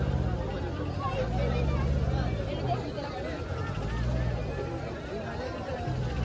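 Dense crowd babble, many voices talking and calling at once, with a low rumble that swells and fades about every two seconds.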